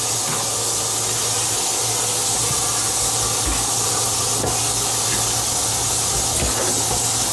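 Steady hiss of food cooking on the stove over a low hum, with a few soft, low knocks.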